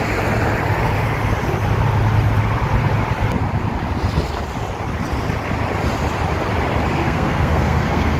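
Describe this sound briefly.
Street traffic: cars passing on the road, with wind rumbling on the phone's microphone.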